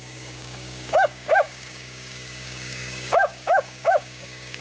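Grey elkhound hunting dog barking at a shot moose: short, high barks, two about a second in and then three in quick succession past the three-second mark.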